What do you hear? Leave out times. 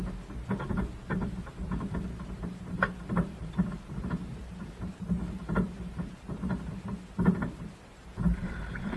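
Inside a running LG washing machine drum: water sloshing with irregular knocks as the tumbling load and the camera in its housing are thrown about.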